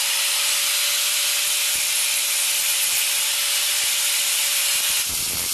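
Electric angle grinder running at steady full speed with a high whine and a grinding hiss. A little over four and a half seconds in, the whine drops out and a rougher grinding takes over as the disc grinds the splined steel shaft of a washing-machine gearbox, throwing sparks.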